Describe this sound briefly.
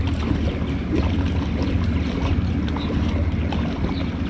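Small fishing boat on the water: a steady low hum with water noise and a few faint clicks.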